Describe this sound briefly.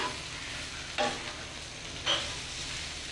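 Metal spatula scraping and clacking against a flat tawa griddle while diced liver is stirred and fried, over a steady sizzle.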